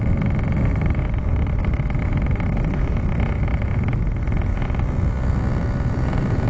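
Yamaha RX-King 135cc two-stroke motorcycle engine running steadily at cruising speed, mixed with wind rushing over the helmet microphone.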